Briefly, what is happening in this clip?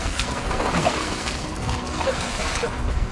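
River water running, with splashing from a person wading through it.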